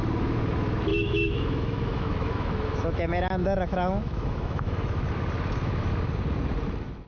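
Steady motorcycle engine and road rumble while riding. A short horn toot comes about a second in, and a voice calls out briefly around the middle. The sound drops away just before the end.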